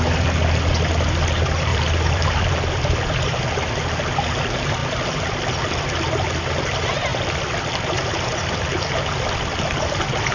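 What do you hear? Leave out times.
Shallow creek water trickling over rocks, a steady running rush.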